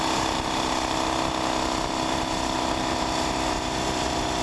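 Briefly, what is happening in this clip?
1969 Triumph T120's 650 cc parallel-twin engine running steadily at cruising speed, its pitch holding level with no gear changes.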